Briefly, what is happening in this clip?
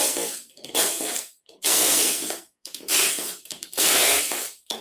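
Cordless electric screwdriver running in about a dozen short bursts.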